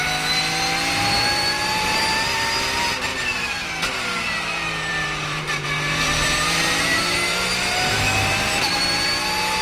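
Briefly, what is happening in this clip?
Porsche 911 GT3 Cup (991.2) race car's flat-six engine, heard from inside the cockpit, running hard on track. The pitch rises through each gear, drops sharply at the upshifts and dips deeper under braking before climbing again.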